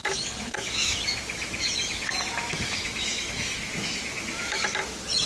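Outdoor ambience with scattered high chirps and a fast, even ticking call from about a second in until about four and a half seconds in, with a few sharp clicks.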